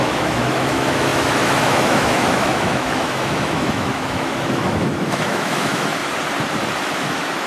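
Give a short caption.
Steady rush of wind and sea water from a boat moving across choppy sea, with wind buffeting the microphone.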